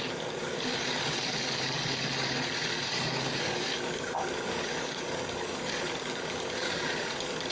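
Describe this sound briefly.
Wood lathe running with a steady low hum while a hand-held turning tool cuts a spinning redwood handle blank.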